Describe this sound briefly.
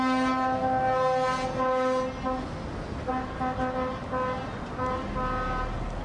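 Truck air horn sounded repeatedly over the noise of passing lorries: two long blasts.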